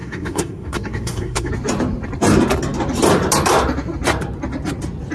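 Scattered light knocks and rattles from a rusty sheet-metal door being handled by a small child, busiest and loudest about two and a half to four seconds in.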